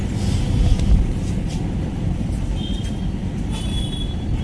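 Outdoor urban ambience: a steady low rumble of traffic with wind buffeting the microphone, and a few faint short high tones.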